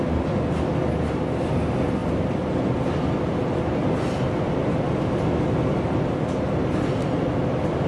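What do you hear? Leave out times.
Diesel railcar running, heard from inside the cabin: a steady engine drone mixed with running noise from the rails.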